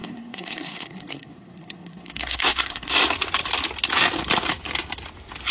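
Foil wrapper of a 1996 Upper Deck USA Basketball card pack crinkling as it is picked up and handled. From about two seconds in it tears open with loud, crackling rips.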